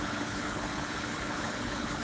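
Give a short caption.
CNC machining centre running while it machines brass valve bodies.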